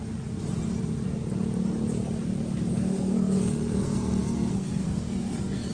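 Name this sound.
vehicle engine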